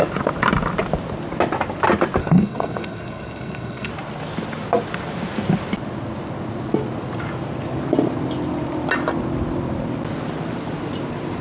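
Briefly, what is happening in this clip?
A metal spoon clinking and scraping against a large metal cooking pot while rice and chopped herbs are scooped and layered into it, with irregular sharp clinks and short clusters of knocks and a soft rustle of rice falling into the pot.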